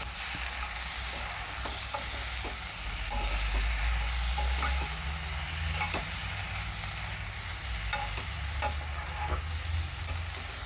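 Steel spoon stirring and scraping chicken and potato pieces in a non-stick wok, with occasional clinks of the spoon against the pan, over a steady sizzle as the curry dry-roasts without oil.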